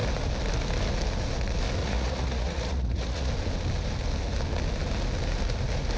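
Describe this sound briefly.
Steady road and wind rumble of a car driving at highway speed, heard from inside the cabin, with rain on the car mixed in.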